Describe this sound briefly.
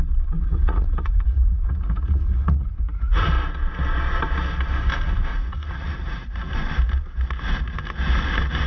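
Wind buffeting the microphone of a camera mounted on a hang glider's wing: a heavy, low rumble with scattered clicks.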